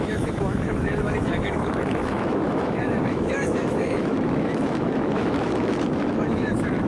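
Wind buffeting a handheld camera's microphone, a loud steady rumble with a man's voice talking faintly underneath it.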